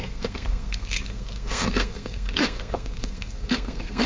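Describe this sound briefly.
Close-miked chewing of a mouthful of food, with soft crunches and wet mouth clicks scattered through it.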